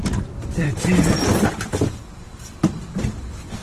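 Rummaging through dumpster contents: hard knocks of objects being set down and moved, with a dense rustle of cardboard and plastic about a second in, and a short grunt-like voice sound among it.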